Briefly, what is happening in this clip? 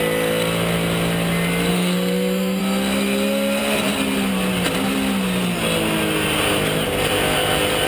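Porsche 997 GT3 Cup race car's flat-six engine heard from inside the cockpit at racing speed. The revs climb and drop sharply several times with gear changes, and sweep down and back up through the braking and acceleration of the corners.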